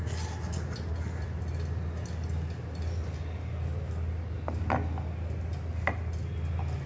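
Steel spoon clinking as lentil filling is spooned onto a rolled dough round, with two sharp clinks about four and a half and six seconds in, over a steady low hum.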